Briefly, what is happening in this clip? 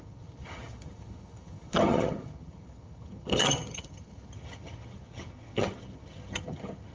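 Hand tools and metal car parts clinking, clanking and rattling in irregular bursts as a tie rod is being worked on.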